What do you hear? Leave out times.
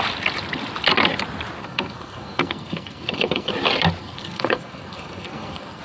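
Freshly caught small fish spilling from a mesh net into a plastic crate and moving about in it: irregular wet slaps and taps.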